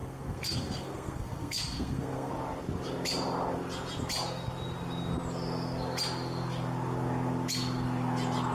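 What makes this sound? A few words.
bird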